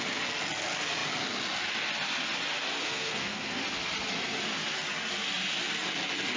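Two Hornby OO-gauge model tank locomotives running round the track together, their small electric motors whirring and wheels rattling over the rails in a steady noise.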